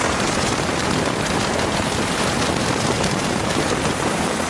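Helicopter noise heard from inside the cabin: a steady, rough rushing roar with rapid crackling buffeting and no clear engine tone.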